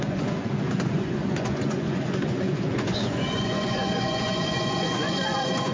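Miniature steam train running along its track, with a steady rumble and rattle of wheels and carriages. About halfway, a high steady multi-note tone joins over the rumble and holds for about three seconds.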